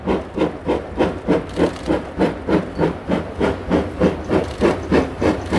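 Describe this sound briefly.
C11-class steam tank locomotive No. 207 working up a gentle grade, its exhaust chuffing in a steady beat that grows louder as it approaches.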